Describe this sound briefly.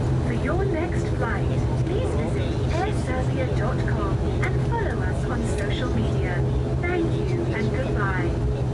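ATR 72-600 turboprop engines (Pratt & Whitney PW127M) running with their propellers turning, heard inside the cabin as a steady, even drone with a deep hum and several higher steady tones. Voices talk over it throughout.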